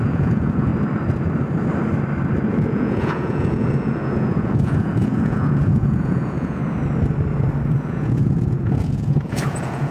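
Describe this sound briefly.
Car driving at steady speed, heard from inside the cabin: a continuous low drone of engine and road noise, with a couple of brief clicks.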